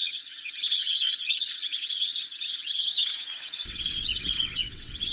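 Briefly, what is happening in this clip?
A flock of lesser whistling ducks calling: a dense chorus of high, thin whistles running together into many quick short notes.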